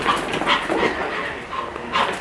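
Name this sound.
dog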